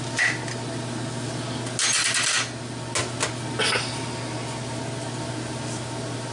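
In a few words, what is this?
jar lid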